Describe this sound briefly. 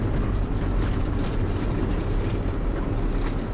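A four-wheel drive's engine and tyres rumbling steadily on a rough unsealed track, heard from inside the cabin.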